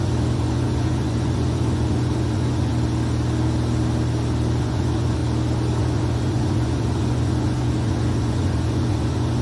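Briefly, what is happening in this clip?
Zlín Z 42 light aircraft's six-cylinder Avia M 137 piston engine and propeller running steadily at constant power, a continuous loud drone with a strong low hum.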